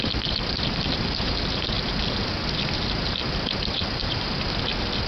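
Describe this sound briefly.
Hedgehog eating from a feeding dish.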